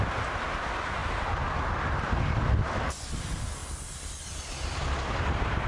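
Wind rushing over a helmet-mounted camera's microphone while cycling in traffic: a steady rushing noise that turns into a higher, thinner hiss about halfway through.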